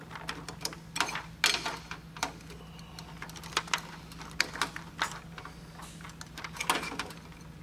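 Irregular clicks, taps and light knocks of an electrical box cover and its wiring being handled and pushed back into place inside a tankless water heater, over a steady low hum.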